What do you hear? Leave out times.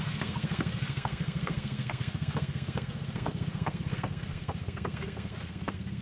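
Water pouring and splashing down a well shaft from the clay pots of a bull-driven Persian wheel.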